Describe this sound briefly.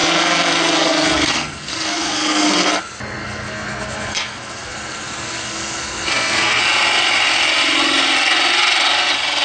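Bowl gouge cutting an epoxy resin bowl blank spinning on a Coronet Herald wood lathe: a harsh scraping hiss as the shavings come off. It goes in a run of cuts broken by short pauses where the tool lifts off.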